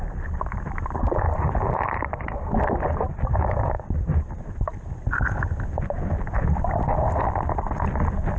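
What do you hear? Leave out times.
Flowing water in a shallow rocky creek heard from under the surface: a dense, muffled rumble and gurgle with scattered clicks and knocks.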